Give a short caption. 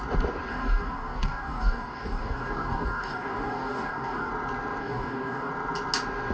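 Steady workshop machine hum with several constant tones.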